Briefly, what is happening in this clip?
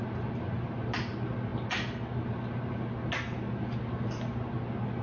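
Plastic lotion bottle being handled: its cap is snapped open and the bottle squeezed, giving a handful of short sharp clicks.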